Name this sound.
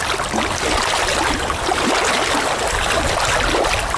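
water lapping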